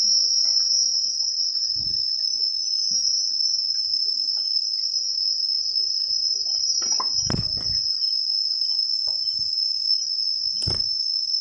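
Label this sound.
insect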